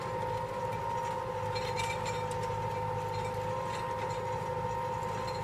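Erkunt Kudret tractor engine running steadily under load while pulling a mounted plough through the soil, with a steady whine over the engine note. A few light clinks come about two seconds in.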